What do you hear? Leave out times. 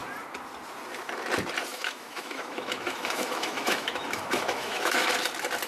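Irregular crinkling and rustling of handled material, with many small sharp clicks scattered through it.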